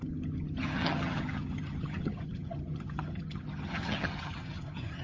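Lake water sloshing and splashing around a swamped sit-in kayak as a man climbs in and sits in it, in short bouts about a second in and again near four seconds, over a steady low hum.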